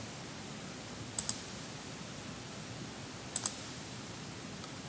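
Computer mouse button clicked twice, about two seconds apart, each click a quick double tick of press and release, over near-silent room tone.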